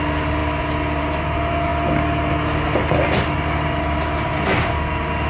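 A steady mechanical hum, with a few light clicks of a robot vacuum's plastic dustbin being handled and its filter lid opened, the last just before the end.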